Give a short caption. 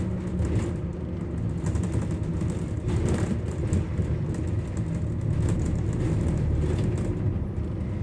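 Inside a moving bus: steady low engine and road rumble, with occasional short clicks and rattles.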